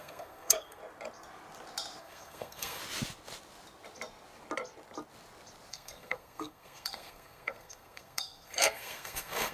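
Pipe wrench working a galvanized steel pipe elbow tight on taped threads: scattered light metal clicks and scraping, with a sharp click under a second in and longer scrapes about three seconds in and near the end.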